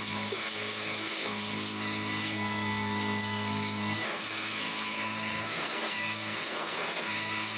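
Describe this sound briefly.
Royal 606 upright vacuum cleaner running steadily with its nozzle tilted off the rug, a motor hum under a strong high rush of air, its motor oiler freshly given a few drops.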